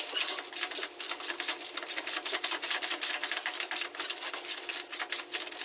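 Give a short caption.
Socket ratchet clicking rapidly as it backs out the fill plug on a Jeep transfer case.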